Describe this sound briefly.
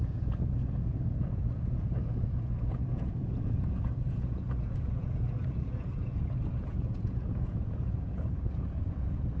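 Sailboat's inboard auxiliary engine running steadily as the boat motors slowly, with wind on the microphone.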